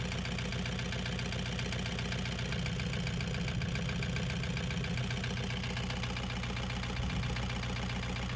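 Toyota HiAce's 2KD-FTV 2.5-litre four-cylinder turbo-diesel running at a steady idle with a loud, rapid, even knock, very noisy ("sobrang ingay") and likened to a motorboat. The engine is freshly overhauled and its injectors test as working, so the cause of the knock is not yet known.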